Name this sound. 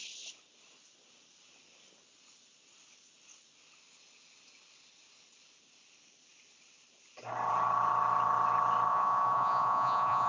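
air compressor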